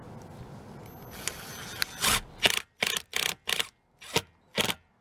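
Cordless screw gun driving a #14 self-tapping metal roofing screw through an aluminium bracket foot into the RV roof. It runs steadily at first, then goes in a quick series of about seven short, loud bursts as the screw is snugged down.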